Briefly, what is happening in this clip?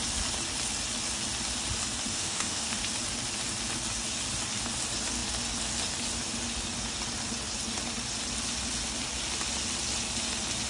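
Cheese-topped smash burger patties sizzling steadily on a Blackstone flat-top griddle.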